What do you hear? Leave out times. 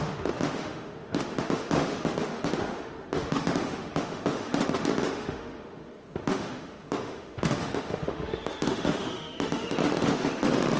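Aerial firework shells bursting in a rapid, near-continuous barrage of bangs.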